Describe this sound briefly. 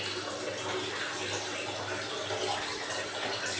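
Kitchen background noise: a steady rushing sound over a low, even hum.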